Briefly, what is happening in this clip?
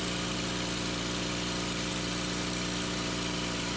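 Sawmill engine running steadily at an even speed while sawing a hemlock log into lumber.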